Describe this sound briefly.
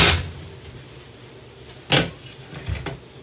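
Repeated sharp blows striking a Bissell handheld vacuum cleaner as it is smashed apart: a quick run of about five, a single blow.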